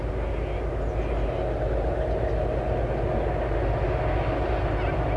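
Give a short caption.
Diesel-electric locomotives of a loaded grain train working hard up a grade, heard as a steady distant engine drone.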